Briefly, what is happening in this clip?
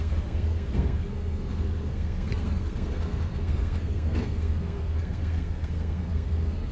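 ADL Enviro200 MMC single-deck bus on the move, its engine giving a steady low drone with occasional short knocks and rattles.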